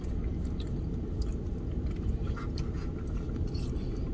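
People chewing food, with scattered small clicks from a plastic fork and takeout box, over a steady low rumble inside a car.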